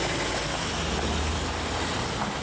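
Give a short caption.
Steady road traffic at an intersection, cars and trucks passing.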